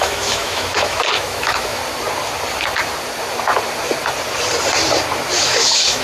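Irregular light clicks and taps with a brief rustle near the end: kittens tussling on a lap, claws and paws catching on clothing.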